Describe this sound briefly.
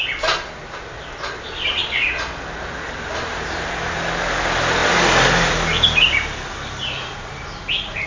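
Small birds chirping in short, high calls repeated on and off, with a few sharp clicks.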